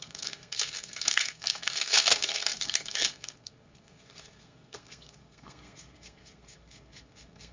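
A foil Pokémon booster pack wrapper being torn open and crinkled, loudly for about three seconds. Near the end come soft quick ticks as the trading cards are flicked through one by one.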